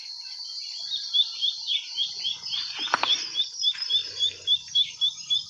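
A bird calling in a rapid run of short, falling high chirps, about five a second, over a steady high-pitched background hiss, with one sharp click near the middle.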